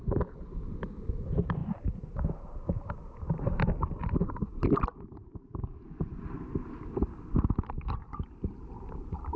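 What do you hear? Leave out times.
Shallow flowing water heard by a submerged camera: a muffled, continuous rumbling and gurgling of the current, with frequent sharp clicks and knocks throughout.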